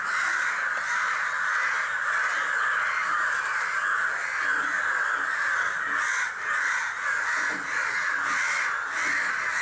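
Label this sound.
crow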